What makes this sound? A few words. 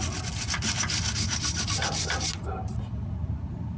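scraping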